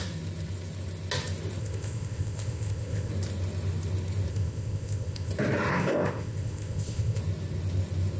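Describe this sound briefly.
Metal spatula tapping and scraping against a stainless steel wok as eggs are broken up and scrambled, over a steady sizzle of frying.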